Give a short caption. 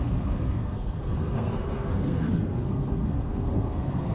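Steady low rumble of wind buffeting the microphone together with road noise from a bike riding along a paved road.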